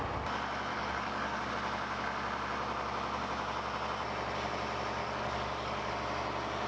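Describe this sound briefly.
Ford 8730 tractor's six-cylinder turbo diesel engine running steadily.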